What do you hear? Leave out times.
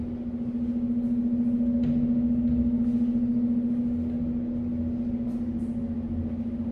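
Steady single-pitched mechanical hum in a tiled restroom, rising and falling slightly in loudness, with a few faint clicks.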